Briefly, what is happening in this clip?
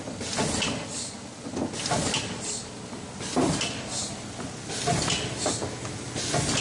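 Shanklin Triumph shrink-wrap packaging machine running: a steady low motor and conveyor hum.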